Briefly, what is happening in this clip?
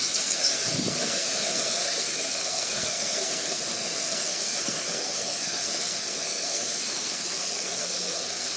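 Leaf warblers splashing as they bathe in a shallow tray of water, in short bursts a few times, over a steady hiss.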